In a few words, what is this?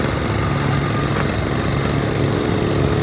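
quad bike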